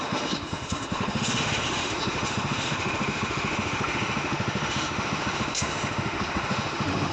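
A small engine running steadily, with even, rapid low pulses. A single sharp click comes about five and a half seconds in.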